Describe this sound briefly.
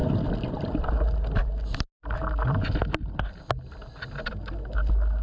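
Scuba diver's regulator breathing heard underwater.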